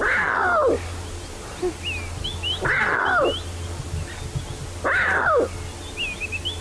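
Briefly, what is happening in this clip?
Newborn lion cub calling for its mother, a contact call.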